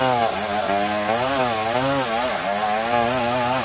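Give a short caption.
Two-stroke chainsaw ripping lengthwise through a dense Borneo ironwood (ulin) log.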